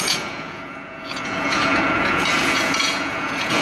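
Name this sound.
metal clinks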